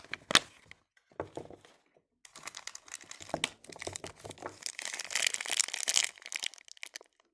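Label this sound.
plastic wrapper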